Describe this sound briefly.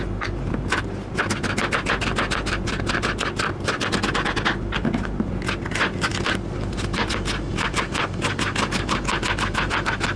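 Kitchen knife slicing a green sweet pepper into thin strips on a plastic cutting board: quick, even runs of knife taps against the board, broken by short pauses.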